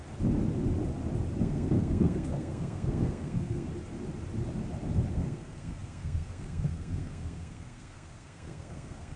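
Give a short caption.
Thunder over steady rain.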